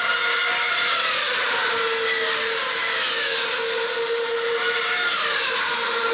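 Formula One car engines from a pit stop video, played over a conference hall's loudspeakers. Engine notes fall in pitch twice, and a steady high engine tone grows stronger from about one and a half seconds in.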